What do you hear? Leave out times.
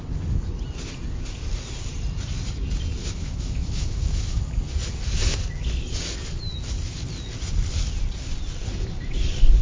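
Birds chirping now and then, short high calls scattered through the stretch, over a steady low background rumble.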